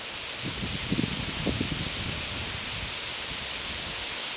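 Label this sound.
rustling leaves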